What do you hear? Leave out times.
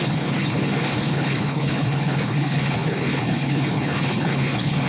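Truck engine idling steadily: a constant low hum with hiss above it, no revving.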